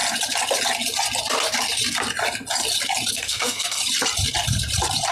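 Egg and powdered sugar being beaten by hand in a metal bowl: a utensil scraping and clicking against the metal in rapid, repeated strokes.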